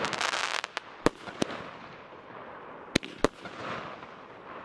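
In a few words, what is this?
firework battery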